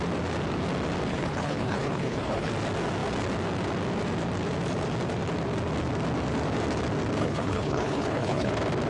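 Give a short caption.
Ariane 5 rocket lifting off, its Vulcain main engine and two solid-fuel boosters making a loud, continuous roar.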